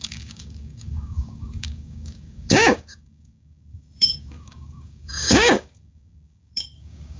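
Two short, loud vocal bursts about three seconds apart, with two light metallic clinks in between and near the end as the parts of a small motorcycle cylinder head are handled.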